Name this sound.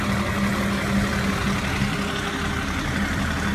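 RC crane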